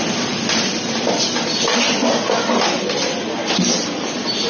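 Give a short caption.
A whiteboard eraser wiping across a whiteboard: faint rubbing strokes with scattered light knocks of the eraser block against the board.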